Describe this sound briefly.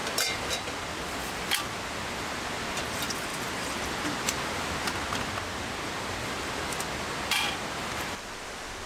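Steady rushing of a valley stream mixed with fine, misty rain, with a few sharp clicks and knocks of a bottle and mug being handled on a camp table.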